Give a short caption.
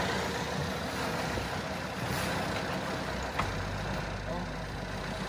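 Yacht's inboard engine running steadily under way, a low even hum under wind and water noise.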